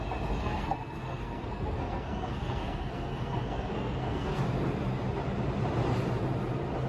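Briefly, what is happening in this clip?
New York City subway train running steadily on the track.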